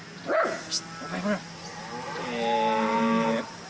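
A cow mooing once: one steady, held call of just over a second, beginning a little after the middle.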